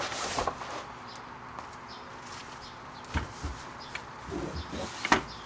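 Padded fabric camping-gear bags being shifted and pushed into place on shelves: cloth rustling, then a few short, soft thumps about halfway through and near the end.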